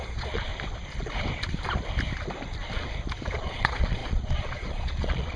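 Water rushing and splashing along a kayak's hull and deck as it is paddled fast, with many irregular small splashes and a steady low wind rumble on the microphone.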